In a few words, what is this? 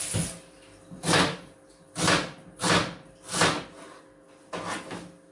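tap, knife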